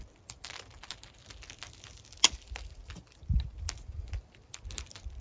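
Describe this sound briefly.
Small hail pellets ticking on a tarp and the ground.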